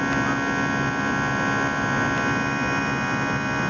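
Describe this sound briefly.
Airbus A319 jet airliner climbing after takeoff, heard from inside the passenger cabin: the steady roar of the engines and airflow, with several steady tones over it and a strong low hum.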